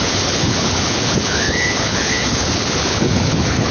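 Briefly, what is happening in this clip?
Floodwater rushing out through the open spillway gates of a large concrete dam: a steady rushing of water, with wind buffeting the microphone.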